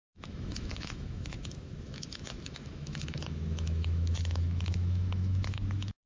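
Open wood fire crackling, with frequent sharp snaps and pops from the burning sticks. From about halfway a low steady drone comes in and is the loudest sound.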